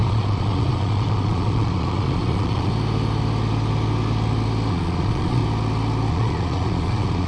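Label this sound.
tractor engine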